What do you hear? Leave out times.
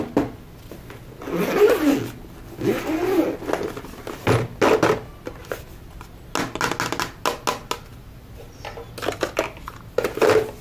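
Hands handling small plastic toys and their packaging: irregular crinkling and rustling with sharp clicks and knocks of hard plastic pieces.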